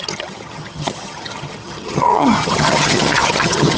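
Sea water sloshing against the ice edge beside a moored boat. About halfway through, a short cry falls steeply in pitch, and a louder rough noise with scattered clicks follows.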